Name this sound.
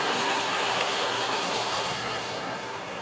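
sea waves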